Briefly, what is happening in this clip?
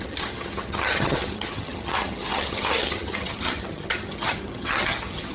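Clear plastic packaging crinkling and rustling as it is handled and pulled about, with irregular crackles and several louder sharp snaps.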